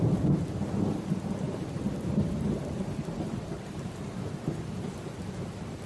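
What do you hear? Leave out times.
A thunderstorm: steady rain with two rolls of thunder.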